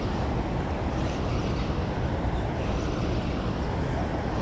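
Steady rush and low rumble of water pouring through a dam's open spillway gates and churning in the tailwater.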